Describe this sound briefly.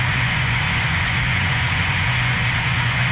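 Cessna Hawk XP II's six-cylinder Continental IO-360 engine and propeller running steadily in cruise flight. A constant low drone with no change in pitch or power.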